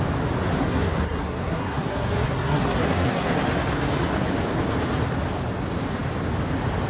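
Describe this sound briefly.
BNSF freight train passing close by.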